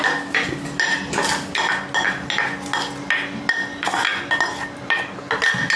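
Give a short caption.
Steel pan knocked and scraped with a wooden spatula over a steel pot, emptying sautéed vegetables into batter: irregular clinks, each with a short metallic ring.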